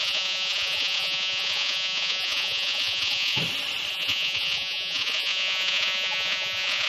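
Ginger-garlic paste sizzling in hot ghee, a loud, steady hiss as it fries.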